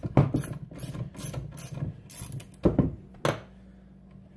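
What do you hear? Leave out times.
Ratchet wrench clicking in a long run of quick strokes as it backs a hex bolt out of a circulator pump's housing.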